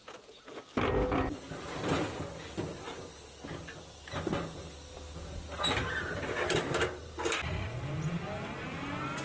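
Heavy metal knocks and clanks around a stripped single-cylinder 1115 diesel engine, the loudest about half a second in. Then a motor tricycle's engine revs up, rising in pitch, and runs steadily as the vehicle pulls away.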